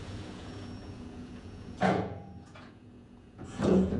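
KONE traction elevator car coming to a stop: the low ride noise fades, a sharp mechanical clunk comes about two seconds in, and after a brief near-quiet a second clunk and rising noise near the end as the door operator starts to open the car doors.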